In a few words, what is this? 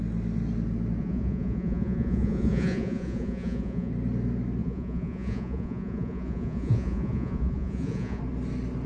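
car engine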